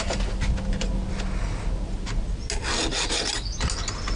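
A flat file rasping in a few short strokes across the depth gauges (rakers) of a Stihl chainsaw chain, starting about two and a half seconds in, after some light clicks of handling.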